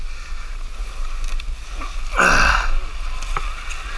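Dirt bike engines running, with a sharp click near the start and a louder surge of noise about two and a half seconds in.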